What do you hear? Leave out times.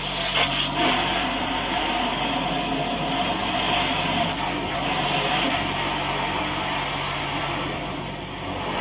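Water spraying over a car, heard from inside the cabin as a loud, even hiss.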